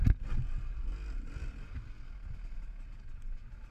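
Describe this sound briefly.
Enduro dirt bike's engine running as it is ridden over rough ground, its pitch rising and falling with the throttle.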